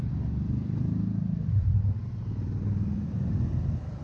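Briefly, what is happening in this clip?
Steady low rumble of passing street traffic, with scattered sharp scrapes and clicks of a broom on concrete.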